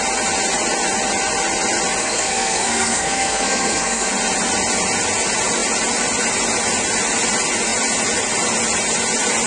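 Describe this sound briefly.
Parkside PBTS 370 B2 belt and disc sander running steadily on its 370 W induction motor.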